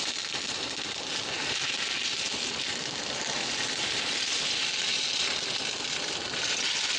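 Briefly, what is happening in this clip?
Eggs sizzling in a small pan on a gas camp burner, the frying swelling in surges as they are stirred, with light clicks of the utensil against the pan.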